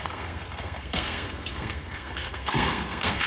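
A few faint, irregularly spaced knocks, four or five in all, over a quiet steady background.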